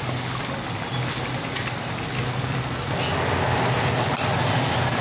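Food cooking on the stove, a steady sizzling and bubbling that grows a little louder about halfway through. A steady low hum runs underneath, and a utensil clicks lightly a couple of times near the end.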